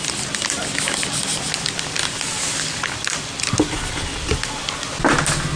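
Dry breadcrumbs pouring from a plastic bag onto a metal tray, a light patter of many small ticks over a faint hiss. A couple of soft thuds follow, then a louder knock near the end, after which a steady low hum with a fast pulse sets in.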